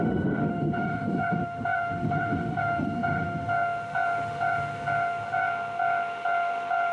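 Japanese level-crossing warning bell ringing: one pitched ding repeated steadily about twice a second. A low rumble is heard under it for the first few seconds and fades out.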